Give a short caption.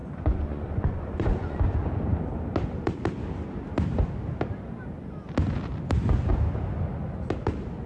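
Aerial firework shells bursting: an irregular run of sharp bangs, several close together in places, each leaving a low rumble.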